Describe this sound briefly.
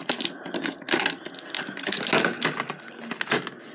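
Scissors snipping through a clear plastic blister pack, with the clicks and crackle of the stiff plastic being handled: irregular sharp snips and clicks.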